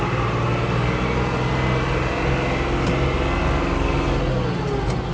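Farm tractor engine running steadily under way, heard from inside the cab, with one short click about two and a half seconds in.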